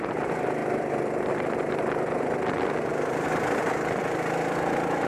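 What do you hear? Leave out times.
Go-kart engine heard onboard, running under load.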